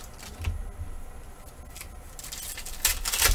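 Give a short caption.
Foil wrapper of a trading-card pack crinkling as it is opened and handled, with a few light knocks.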